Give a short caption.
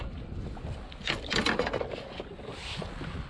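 Wind rumbling on the microphone, with a few sharp clicks and knocks from gear being handled in a plastic fishing kayak.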